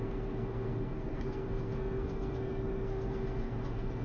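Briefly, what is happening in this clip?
Older John Deere combine running steadily while harvesting corn, heard from inside the cab: a loud, even drone of engine and threshing machinery with a steady hum.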